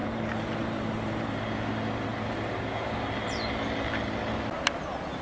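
Boat engine idling with a steady low hum that cuts out near the end, over a background of open-air noise. There is a sharp knock at the start and another just after the hum stops.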